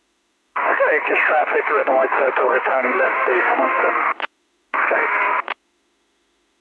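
A voice transmission over the aircraft's VHF radio, heard through the headset intercom feed: thin, telephone-like speech starting about half a second in, a brief gap, then a second short transmission, each cutting off with a click as the transmitter unkeys.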